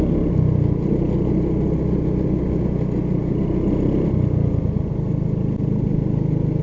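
Motor scooter engine running at low riding speed, a steady hum that shifts a little in pitch as the throttle changes.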